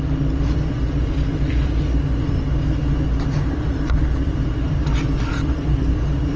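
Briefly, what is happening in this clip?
A steady low hum.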